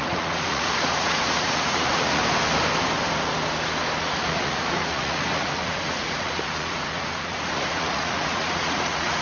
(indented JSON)
{
  "title": "龍門村, Huxi Township - Wave",
  "date": "2014-10-21 11:24:00",
  "description": "At the beach, sound of the Waves, There are boats on the sea\nZoom H2n MS+XY",
  "latitude": "23.55",
  "longitude": "119.69",
  "altitude": "8",
  "timezone": "Asia/Taipei"
}